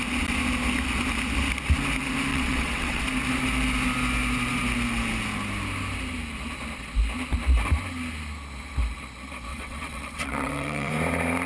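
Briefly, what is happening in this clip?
Formula Renault 2.0 single-seater's engine at racing speed. The revs climb and drop back sharply at each upshift, heard partly from the cockpit and partly from beside the track.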